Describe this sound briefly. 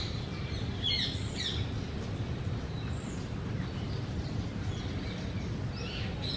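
Birds chirping and calling, with many short high chirps and a few quick runs of notes scattered throughout, over a steady low background rumble.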